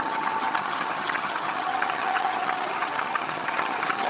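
An audience applauding steadily, many hands clapping together.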